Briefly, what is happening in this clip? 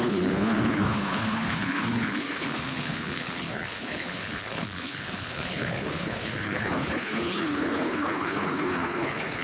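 Motocross bikes' engines revving up and down as they race, several at once, the pitch rising and falling with each throttle change.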